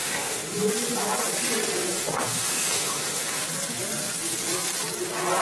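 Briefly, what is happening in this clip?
Gloved hand mixing chopped spinach, potato and dry gram flour in a glass bowl: the thin plastic glove crinkles and the raw mixture rustles and crunches in an irregular run of soft crackles, with a few sharper rustles.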